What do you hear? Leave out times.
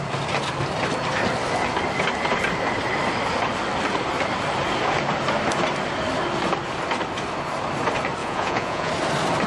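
Narrow-gauge passenger coaches rolling past: steel wheels clattering and clicking over the rail joints in a steady rumble.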